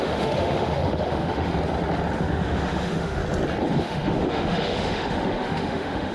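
Steady rush of water from a mountain stream at a waterfall, with a brief knock about three and a half seconds in.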